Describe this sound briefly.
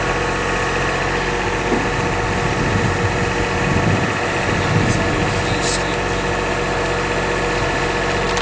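Diesel engine idling steadily.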